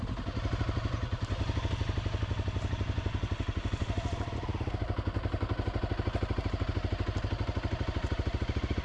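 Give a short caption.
Enduro motorcycle engine running close by as the bike is ridden along a rocky forest trail.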